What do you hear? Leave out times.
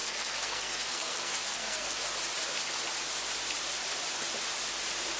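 Flour being sifted through a stainless-steel mesh sieve, its rim patted by hand to shake the flour through.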